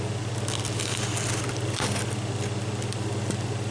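Comic book paper crinkling faintly as the book is held, with a cluster of small crackles and then one sharp click about halfway through, over a steady low hum.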